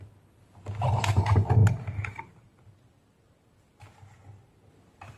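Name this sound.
microphone tapping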